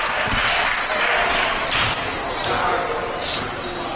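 Basketball gym sounds: a basketball bounces once on the hardwood court about half a second in, sneakers squeak briefly a couple of times, and a faint crowd murmur dies away.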